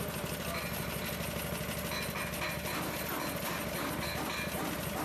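An engine running steadily with a fast, even low throb. From about two seconds in, a run of sharp knocks is heard over it.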